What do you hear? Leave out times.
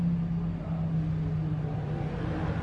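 Toyota Corolla's four-cylinder engine idling through an aftermarket NDK racing muffler, a low, steady exhaust note.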